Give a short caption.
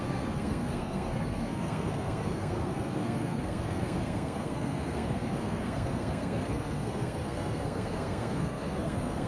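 Steady loud rush of Iguazu Falls' massive waterfalls pouring into the river gorge, heard close up through heavy spray.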